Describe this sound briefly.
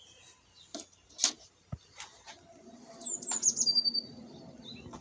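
A small songbird singing short runs of high, quick chirps several times, with sharp clicks scattered between them.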